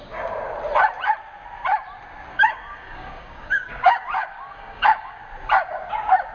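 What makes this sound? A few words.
dog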